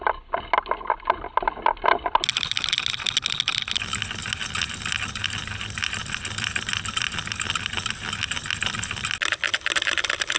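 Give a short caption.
Underwater sound of fishing lures being pulled through the water: a rush of water with rapid clicking and rattling, changing abruptly several times.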